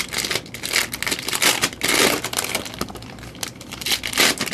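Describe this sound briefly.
Foil trading-card pack wrappers from 2023 Elite football hobby packs being torn open and crinkled.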